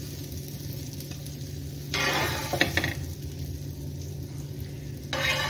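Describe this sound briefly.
Mustard oil sizzling steadily in a tava as fried brinjal slices are lifted out onto a plate.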